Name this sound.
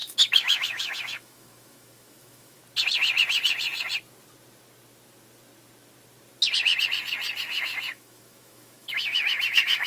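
cockatiel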